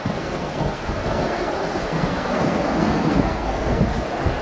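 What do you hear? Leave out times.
Sea waves washing against shoreline rocks, with wind buffeting the microphone in a steady low rumble.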